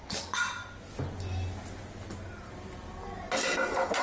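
Metal clinks as the weight is lifted off a Prestige Deluxe aluminium pressure cooker, then a longer scraping clatter about three and a half seconds in as the lid is worked open.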